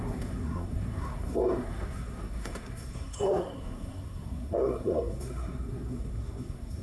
Istanbul ambience princes island
Record ambience at the mountain on Princess Island, Istanbul.
nature, field-recording, ambience, birds, istanbul